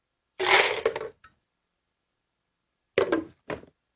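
Ice and drink mix tipped from a glass into a plastic blender jar: a single loud clattering rush of ice lasting about half a second, followed by a small click. Near the end come two short knocks as the lid is pressed onto the jar.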